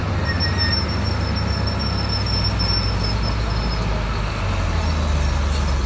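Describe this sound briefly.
Heavy diesel engine of a Komatsu bulldozer running steadily at work, its low note shifting several times, with a thin high whine coming and going.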